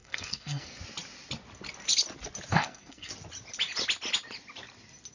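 Small dog playing with a toy: a busy run of scuffs, rustles and clicks, with a louder thump about two and a half seconds in and another near the end.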